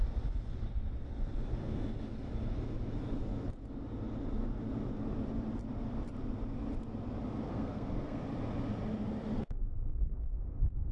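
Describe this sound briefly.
Boeing 777 freighter's two GE90-110B1L turbofans running at taxi power as it rolls along the taxiway: a steady jet rumble and hiss.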